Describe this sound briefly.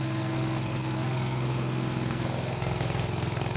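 Petrol generator engine fitted with a hybrid LPG/petrol carburettor, running at a steady speed without a load change; the conversion is working fine.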